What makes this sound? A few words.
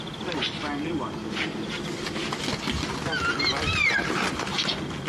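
voices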